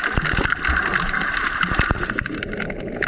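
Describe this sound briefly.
Underwater ambience picked up by a snorkeler's camera: a steady hiss dense with crackling clicks, with scattered low thumps and gurgles of moving water.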